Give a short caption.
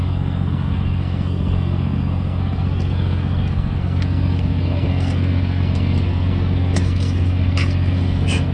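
A fishing boat's engine running steadily, an even low hum.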